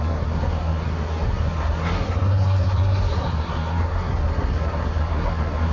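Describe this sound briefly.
Heavy diesel engine running steadily at low revs.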